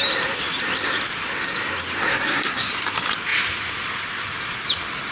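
A small songbird singing: a run of short, high, thin notes that each fall in pitch, about three a second, then one longer falling note near the end. Two short clicks about three seconds in.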